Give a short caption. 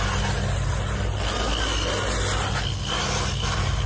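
Cordless drill with a scrub brush attachment running, its bristles rubbing and scraping over wet, soapy rubber floor mats.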